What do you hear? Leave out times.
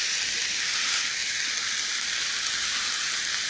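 Skewered meat kebabs with onion and bell pepper sizzling on a hot grill, a steady frying hiss.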